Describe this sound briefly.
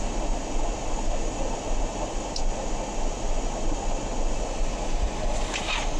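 Steady background hiss with a low mains hum, and faint scratching of a metal pointed dip-pen nib drawing ink lines on sketchbook paper.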